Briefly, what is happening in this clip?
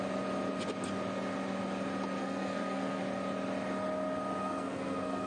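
Putzmeister 49-5 truck-mounted concrete pump running at a steady speed: a loud, even drone with a steady whine.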